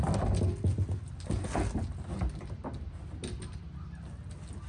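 Plastic hopper lid of a SaltDogg salt spreader being set on and worked into place: a quick run of hollow knocks and rattles over the first two or three seconds, then only a faint low hum.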